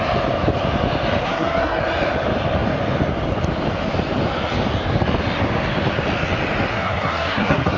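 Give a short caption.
Jet aircraft engines running, a loud, steady rushing noise that holds on without a break.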